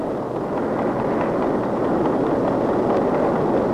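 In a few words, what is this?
factory machinery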